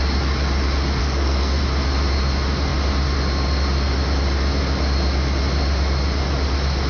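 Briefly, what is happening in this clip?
Machinery in a bulk carrier's engine room running: a loud, steady din with a deep low hum and a few faint high steady tones.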